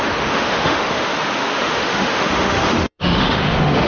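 Surf washing over coral rocks: a steady rushing of waves. It breaks off for an instant about three seconds in, then carries on with more low rumble.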